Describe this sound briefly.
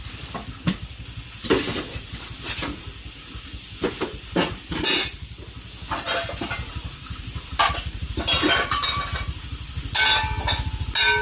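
Metal pots and utensils being handled and knocked together, making irregular clanks and clinks. The last few strikes ring briefly with a metallic tone.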